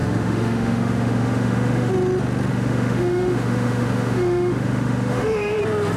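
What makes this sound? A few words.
riding mower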